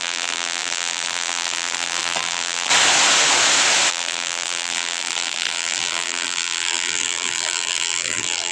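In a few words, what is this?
hailstorm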